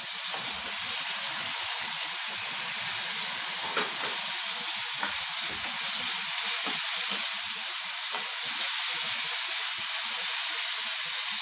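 Sliced onion and chopped vegetables frying in hot oil in a kadhai: a steady sizzling hiss, with a few faint clicks.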